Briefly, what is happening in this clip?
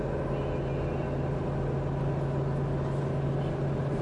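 Cummins ISL diesel engine of a Bustech ADi bus running under way, heard inside the cabin: a steady drone with road noise.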